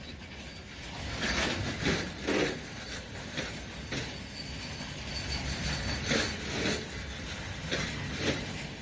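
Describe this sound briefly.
Freight train of open-top wagons rolling past close by: a continuous rumble of wheels on rail, broken by irregular clanks and knocks as the wagons pass.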